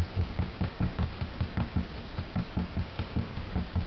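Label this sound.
paint stirring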